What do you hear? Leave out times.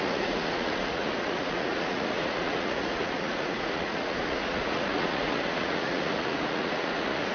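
Ocean surf from small waves washing up a sandy shore, heard as a steady, even hiss with no separate breakers standing out.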